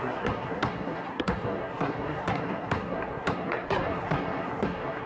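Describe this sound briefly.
Daytime aerial fireworks.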